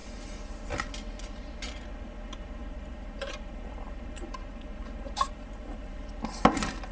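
Scattered light clicks and taps of a plastic model kit's box and packaging being handled and opened, with a sharper knock near the end.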